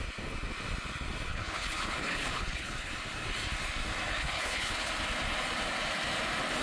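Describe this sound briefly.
Case IH Magnum 400 tractor's diesel engine working under load as it pulls a 40 ft Case IH 550T air drill through corn stubble, a steady heavy drone with rumble.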